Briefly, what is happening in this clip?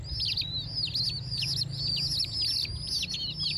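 Domestic baby chicks peeping.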